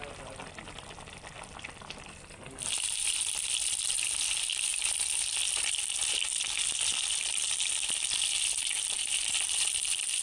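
Fish steaks frying in hot oil in a wok: a dense, steady sizzle with crackling that starts abruptly about two and a half seconds in, after a faint stretch.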